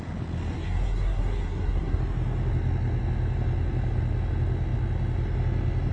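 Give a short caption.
2020 Goodman GSX14 2-ton air-conditioner condensing unit running just after its first startup of the season, its scroll compressor humming steadily under the rushing whoosh of the condenser fan, a smooth, healthy-sounding run.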